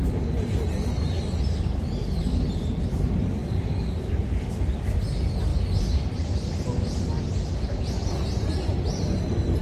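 Outdoor ambience: a steady low rumble with a faint murmur of distant voices, and a small bird chirping in a quick series of short high notes through the second half.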